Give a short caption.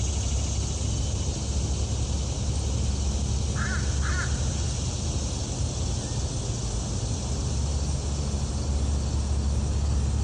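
Crows cawing at a perched hawk.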